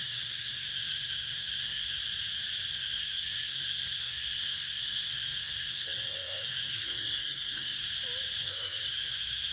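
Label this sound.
insects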